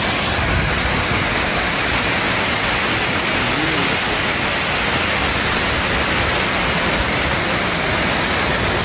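Waterfall: two cascades falling over rock into a plunge pool, a steady, even rushing of water.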